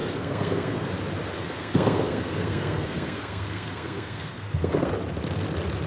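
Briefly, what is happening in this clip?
Black Cat 'Cat Fight' ground fountain firework spraying sparks with a steady hiss and rapid crackling pops.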